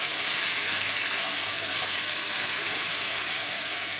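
Diced eggplant, onion and peppers sizzling steadily in a frying pan, a constant hiss as their excess liquid cooks off.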